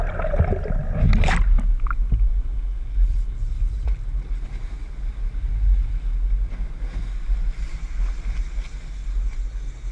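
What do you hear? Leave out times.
Sea water gurgling and sloshing around a camera dipped under the surface.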